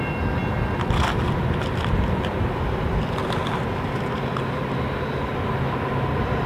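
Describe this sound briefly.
Steady rumble of an approaching freight train's diesel locomotive.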